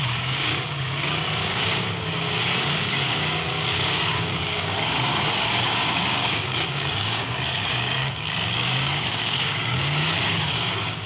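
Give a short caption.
Several demolition-derby cars' engines running hard, loud and continuous, their revs rising and falling again and again as the cars spin their wheels and shove each other in the mud.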